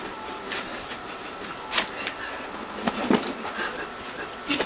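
A few scattered taps and thuds of shoes on a hard floor as a person dances footwork steps, the loudest thud about three seconds in.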